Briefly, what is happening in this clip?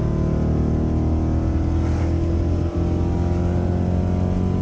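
Chrysler 300 SRT8's 6.1-litre Hemi V8 running with its catalytic converters deleted, breathing through long-tube headers.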